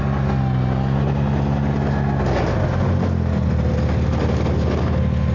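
Ventrac compact tractor engine running under load as it pulls. Its note changes about halfway through.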